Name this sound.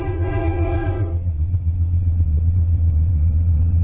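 freight train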